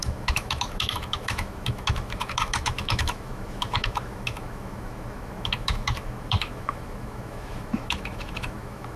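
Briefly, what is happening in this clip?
Typing on a computer keyboard: quick, irregular keystrokes in short runs separated by brief pauses.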